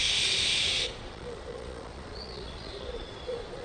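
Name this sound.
magpie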